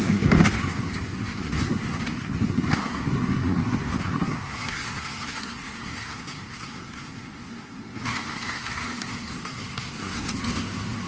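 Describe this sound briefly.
Foam shredder running: a steady motor hum under a loud rushing noise.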